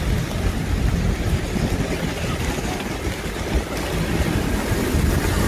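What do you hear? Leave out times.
Rainy city street ambience: a steady low rumble of traffic under an even hiss.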